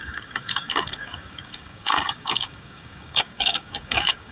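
Clicks and crackles of a clear plastic tube package as a soft rubber frog lure is handled and worked out of it, in short scattered bursts with a louder cluster about two seconds in.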